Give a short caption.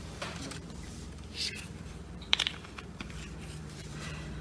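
Light handling sounds of paper and a plastic paper trimmer: a few scattered taps and clicks.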